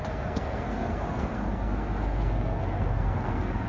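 Steady road traffic noise, a low rumble of cars passing on the street, with a few light clicks over it.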